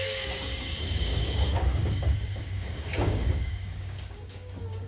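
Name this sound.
train air system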